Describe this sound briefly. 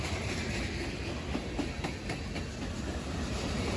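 Freight train's boxcars and tank cars rolling past.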